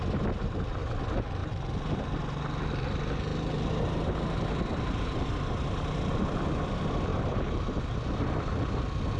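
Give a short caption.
A vehicle driving on the road: a steady low engine hum under continuous road and wind noise, holding an even speed.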